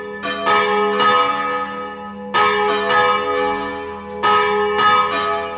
Cogollos Vega - Andalousie
Église de l'Annonciation
Granada, Andalucía, España, August 2015